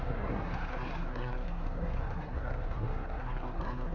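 A crab-fishing boat's engine and deck machinery running steadily, a constant drone that does not change.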